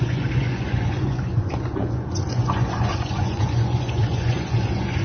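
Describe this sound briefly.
Water pouring from a watering can into a 5-gallon plastic bucket planter full of dry soil, over a steady low rumble.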